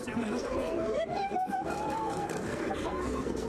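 Several people talking and calling out at once in an emotional crowd at a reunion. Near the middle, one voice is drawn out in a long, high call.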